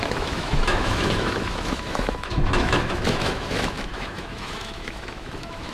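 Bags of wood pellets, some sliced open, being shifted and lifted in a dumpster: a steady rustling, pattering noise with a few knocks, about half a second in and again around two and a half seconds in.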